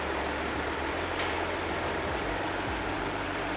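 Mini Cooper Clubman's 1.5-litre turbocharged three-cylinder engine idling steadily with the hood open, heard close up in the engine bay. The idle is even and sounds healthy.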